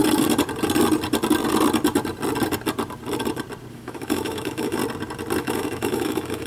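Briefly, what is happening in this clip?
Beyblade Burst Obelisk Odin Triple Extreme spinning on the stadium floor on its new, not yet worn-in Extreme driver, a dense scratchy whir.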